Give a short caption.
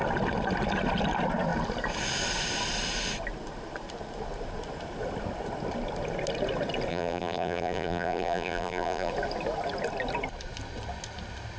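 Scuba diver breathing on a regulator underwater.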